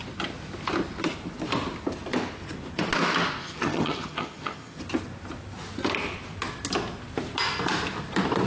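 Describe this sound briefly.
Hard plastic brackets and trim being handled and pressed into place by hand: irregular clicks and knocks of plastic against plastic and metal, with a few louder knocks.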